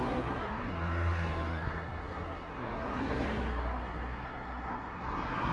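Traffic on a busy main road: several cars passing close by one after another, the tyre and engine noise swelling and fading with each one.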